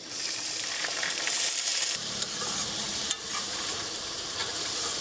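Sliced onions hitting hot oil in a kadhai and sizzling. The sizzle starts suddenly about a quarter second in and holds steady, while a steel spoon stirs them with light scrapes against the pan.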